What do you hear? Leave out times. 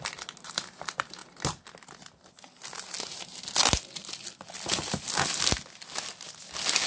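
Clear plastic shrink wrap being torn and peeled off a cardboard box.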